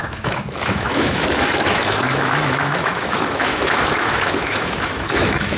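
Congregation applauding, many hands clapping, which cuts off suddenly near the end.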